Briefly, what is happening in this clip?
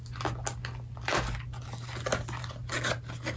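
Makeup primer packaging being opened and handled: a string of small crinkling and tearing crackles.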